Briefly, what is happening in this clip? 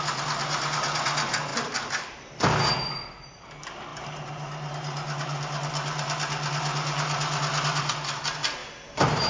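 Chain-link fence weaving machine running.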